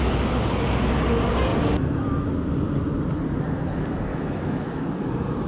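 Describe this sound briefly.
Steady noise of highway traffic heard from a moving bicycle, with a strong low rumble.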